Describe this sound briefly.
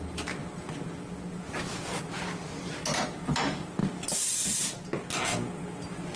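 Irregular clicks and knocks of handling around a CNC mill.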